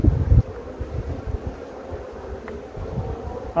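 Honeybees from an open, well-populated hive humming steadily. In the first half-second there are a few low thumps and rustles as gloved hands handle the frames.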